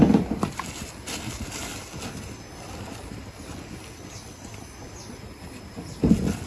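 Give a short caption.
Scattered faint knocks and clacks of objects being handled and set down on rock.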